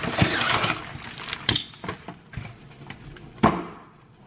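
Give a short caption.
A cardboard box being opened and its contents handled: flaps pulled open and packaging rustling, with many sharp knocks and clicks.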